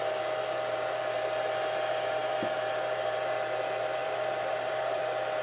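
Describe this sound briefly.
A small electric motor or blower running steadily: a constant whine over an even hiss, unchanging throughout.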